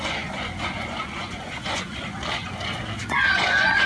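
Steady low outdoor rumble with faint scuffs, and a high-pitched voice sounding briefly near the end.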